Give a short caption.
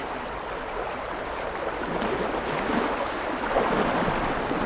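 Gentle sea waves washing onto a gravel beach.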